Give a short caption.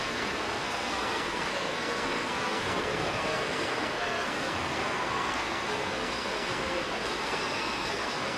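Steady, echoing wash of noise in an indoor swimming pool hall, from swimmers splashing through their lengths.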